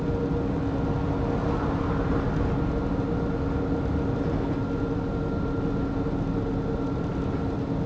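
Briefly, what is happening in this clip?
Volvo B7TL double-decker bus's diesel engine and drivetrain running, a steady drone heard inside the lower deck.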